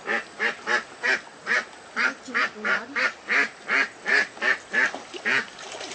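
Animal calls in a steady series of short calls, about two or three a second, with a brief pause near the end.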